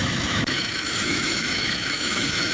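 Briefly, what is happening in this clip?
Gouge cutting into a spinning pine blank on a wood lathe, peeling off long shavings.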